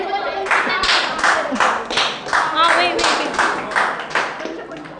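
Rhythmic hand clapping by a group, about three claps a second, with voices calling over it; it dies away about four and a half seconds in.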